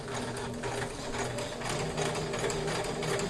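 Kenmore 158.1941 all-metal sewing machine running at a slow, steady speed while sewing a wide zigzag stitch: an even motor hum with the regular tick of the needle strokes.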